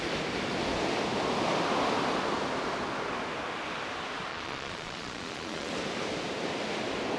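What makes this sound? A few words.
ocean waves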